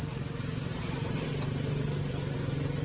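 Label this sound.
engine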